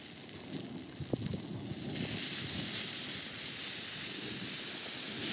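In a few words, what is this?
sizzling food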